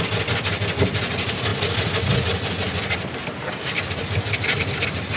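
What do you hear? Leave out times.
Sandpaper worked by hand over body filler on a classic Mini's steel rear panel: quick back-and-forth rubbing strokes in spells.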